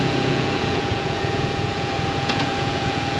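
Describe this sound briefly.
Motorcycle on the move: engine running under wind and road noise.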